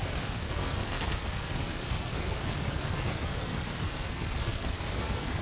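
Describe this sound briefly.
Steady rushing noise with a flickering low rumble, typical of wind blowing over the microphone; no elephant calls or splashing stand out.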